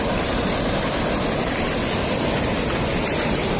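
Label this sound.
weir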